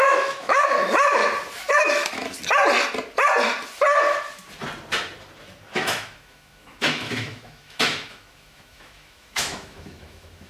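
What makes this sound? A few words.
dog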